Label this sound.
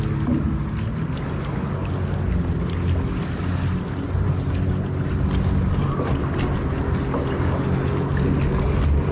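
engine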